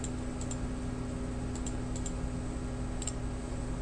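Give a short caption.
Computer mouse clicking.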